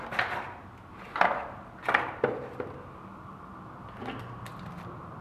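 Handling noise from unpacking: a few short rustles and knocks in the first couple of seconds as coiled Ethernet cables are set down in a cardboard box, then quieter handling.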